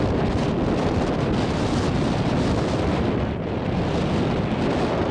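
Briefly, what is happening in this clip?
Wind buffeting the camera microphone: a steady rushing noise with no distinct knocks or voices.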